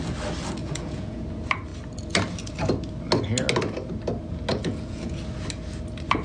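Manual PEX crimping tool being fitted and clamped over a crimp ring on a shower-valve fitting: scattered metallic clicks and knocks of the steel jaws against the fitting, over a faint steady hum.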